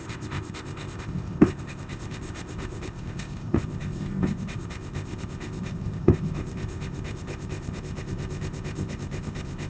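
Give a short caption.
Coloured pencil rubbing and scratching on drawing paper in continuous shading strokes.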